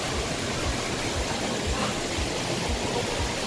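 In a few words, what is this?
rushing water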